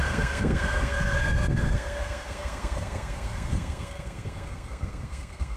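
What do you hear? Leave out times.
Renfe Series 447 electric commuter train pulling away from a station. Its traction motors give a whine that rises slowly in pitch as it accelerates, over a low rumble.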